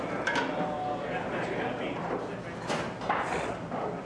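Indistinct bar-room crowd chatter with a few sharp clacks of pool balls striking on tables in play: one about half a second in and a pair near three seconds.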